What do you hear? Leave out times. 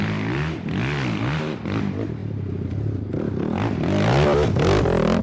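Racing quad (ATV) engines.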